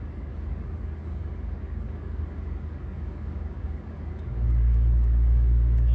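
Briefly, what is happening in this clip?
Steady road and tyre noise inside the cabin of an Infiniti Q50 Red Sport driving on a snow-covered highway.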